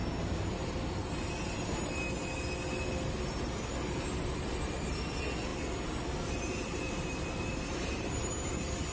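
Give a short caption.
Railway track-laying machinery running in a tunnel: a steady low engine rumble mixed with machine and rail noise.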